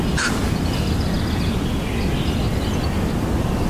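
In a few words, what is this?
footsteps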